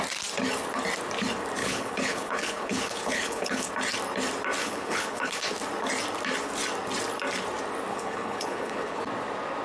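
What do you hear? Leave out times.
Hot oil in a nonstick pan sizzling as a South Indian tempering of seeds, curry leaves and dried red chillies fries.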